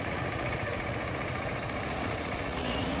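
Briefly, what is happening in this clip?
Small single-cylinder diesel engine running steadily, driving a drum-type paddy thresher as rice stalks are fed in and threshed.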